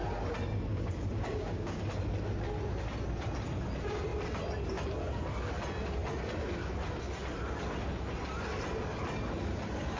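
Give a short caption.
A slow freight train's boxcars roll steadily past, their wheels clacking irregularly over the rail joints.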